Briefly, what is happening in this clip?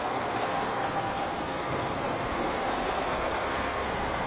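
JR Shikoku 2000 series diesel train pulling into the platform.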